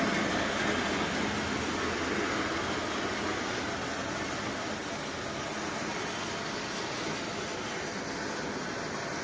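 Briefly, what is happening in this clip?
Peanut peeling machine running, a steady mechanical whir from its motor and blower.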